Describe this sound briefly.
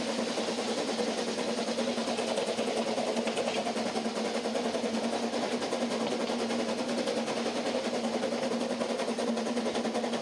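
Narrow-gauge steam train on the move, heard from an open carriage window: the coach's steady rumble and rattle along the track.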